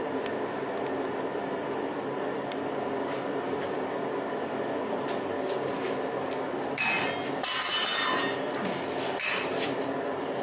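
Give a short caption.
A steady mechanical drone runs throughout the blacksmith's forge.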